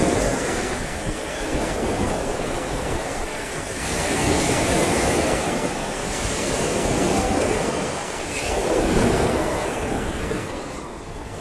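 Waves breaking and washing up on the beach, swelling and easing a few times, with wind buffeting the microphone.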